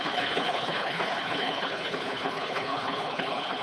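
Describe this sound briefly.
Vertical band sawmill running, with a couple of sharp clicks, as a large log is fed past the blade.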